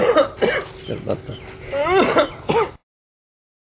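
A person's voice making a few short, broken vocal sounds. The sound then cuts off completely about three seconds in.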